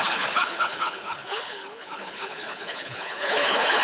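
Studio audience and panel laughing together. The laughter dies down partway through, then swells again near the end.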